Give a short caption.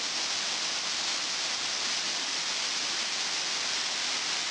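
Shiraito Falls, a wide curtain of many thin waterfalls pouring down a cliff into the stream below, making a steady, loud rush of falling water.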